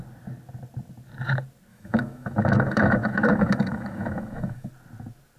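A bicycle rolling over a packed snow trail, with a muffled rumble and rattle from its tires and frame. It is loudest about halfway through, with several sharp knocks as the bike jolts over bumps.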